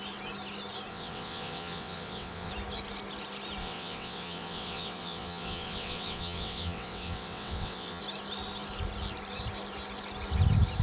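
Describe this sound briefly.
Many songbirds singing at once, a dense, unbroken chorus of chirps and trills, over a steady low hum.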